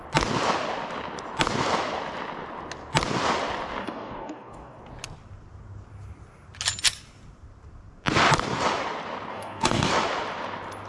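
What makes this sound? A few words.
pistol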